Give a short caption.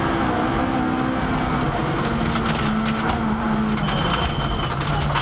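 Ford Escort Mk II rally car's engine from inside the cabin on a gravel stage.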